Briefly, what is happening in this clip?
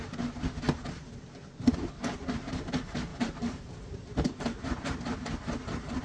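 Soapy wet clothes scrubbed by hand on a ribbed washboard: irregular rubbing and squishing with many small clicks.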